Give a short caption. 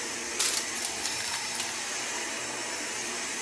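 Hoover vacuum cleaner running as it picks up a test mess, its hissing rush swelling and dipping as it moves.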